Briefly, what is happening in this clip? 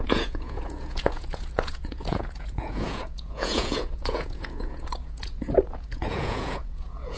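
Close-miked eating sounds: chewing and mouth clicks as spoonfuls of curry rice are eaten.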